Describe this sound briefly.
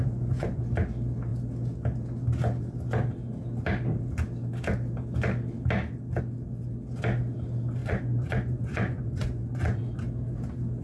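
A chef's knife chopping garlic cloves on a plastic cutting board.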